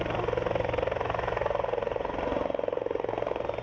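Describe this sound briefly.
Helicopter's rotor and turbine engine running steadily at full power as it lifts off from a dusty field and climbs away.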